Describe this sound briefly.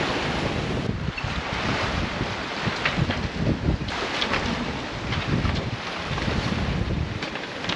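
Wind buffeting the microphone and waves rushing along the hull of a sailing catamaran under way in a choppy sea. The noise changes abruptly several times, as the shots change.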